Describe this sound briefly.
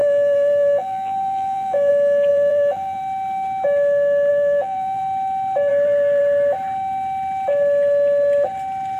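Railway level-crossing warning alarm sounding to close the crossing for a train about to pass.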